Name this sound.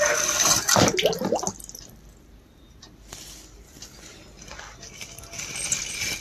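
water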